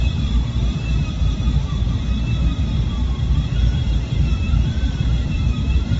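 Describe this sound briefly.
Fricke S-160 spinning wheel being treadled while spinning yarn: a faint whir from the turning drive wheel and flyer.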